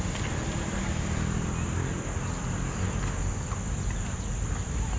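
Roadside outdoor ambience: a steady low rumble of traffic under a constant high-pitched hiss, with a few faint ticks.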